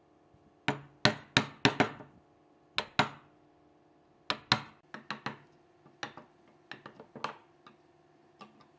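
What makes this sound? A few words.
mallet and chisel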